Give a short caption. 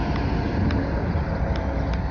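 Road traffic.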